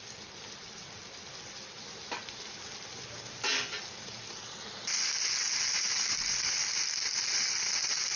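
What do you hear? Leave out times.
Mustard, garlic and onion masala paste sizzling in hot oil in a kadai as it is sautéed, with a couple of sharp knocks of the spatula on the pan.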